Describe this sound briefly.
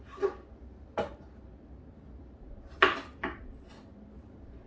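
Kitchen knife slicing fresh strawberries into small pieces on a plastic cutting board: about seven separate knocks of the blade on the board, at uneven intervals.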